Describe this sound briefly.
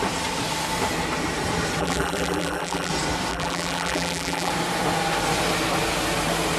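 BR Class 2MT tank steam locomotive (41312) and its coaches moving slowly along the track.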